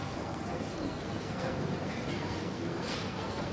Ostbahnhof - Eingangsbereich / entry area
22.03.2009 17:25 Berlin Ostbahnhof, Eingangsbereich / entry area, sunday afternoon, crowded